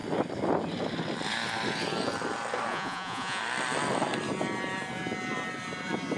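Electric radio-controlled model aircraft's motor and propeller running: a high whine of several tones sets in about a second in, wavering a little in pitch before it steadies.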